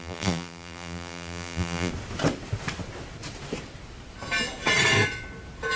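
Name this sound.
metal objects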